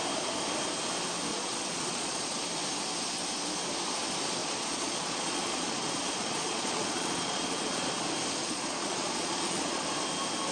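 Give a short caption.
Steady, loud rushing hiss of a paint spray booth as a robot spray-paints a trailer body, with a thin high whistle running through it.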